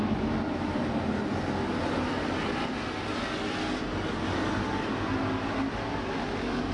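A pack of street stock race cars' engines running at racing speed on a dirt oval, blending into one loud, steady drone with engine tones rising and falling as cars pass.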